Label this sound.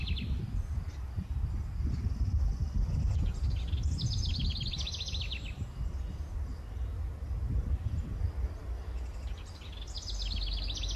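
bird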